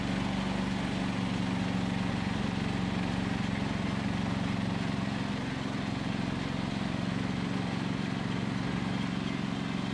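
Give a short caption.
Portable band sawmill (Range Road RR5029) running, its engine under steady load while the band blade cuts lengthwise through a log.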